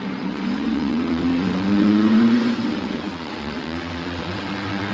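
A car's engine accelerating along the street, its pitch rising steadily, loudest a little over two seconds in and then falling away.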